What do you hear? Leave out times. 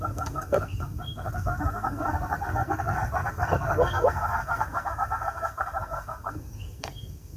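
Southern yellow-billed hornbill calling.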